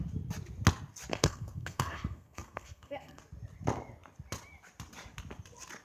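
Soccer balls being kicked and bouncing on asphalt: a series of sharp thuds, the loudest at the start and about half a second in, with fainter ones later.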